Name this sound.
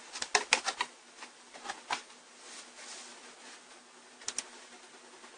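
computer clicks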